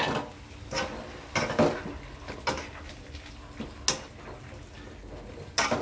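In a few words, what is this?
spatula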